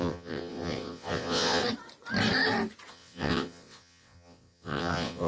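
Pig grunting in a string of short bursts, pausing for about a second past the middle before grunting again.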